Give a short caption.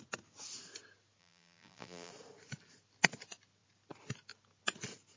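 Computer keyboard keystrokes and mouse clicks, sharp and irregular, a few at a time with short pauses between, as code is typed and edited.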